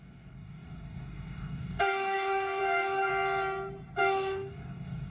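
Approaching Indian Railways diesel locomotive, its low rumble slowly growing, then its multi-tone horn sounding a long blast about two seconds in, followed by a short blast.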